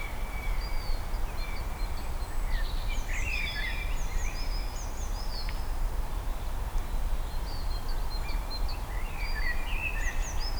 Soundscapes > Nature
Recorded 15:32 12/04/25 A saturday afternoon on a trail near the Korrö hostel. Some of the birds heard are: Mallards, seagulls, blackbirds, blue tits, great tits, robins and a wagtail. About 100m from the trail is a highway, and there’s also a river closeby but it’s not that audible. Zoom H5 recorder, track length cut otherwise unedited.